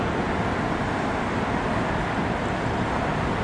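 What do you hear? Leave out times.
Distant Airbus A330-300 airliner's jet engines on the runway, heard as a steady, even rumble with no distinct tones.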